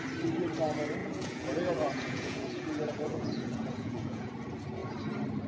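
Men talking in conversation, the words indistinct, over a low background hum.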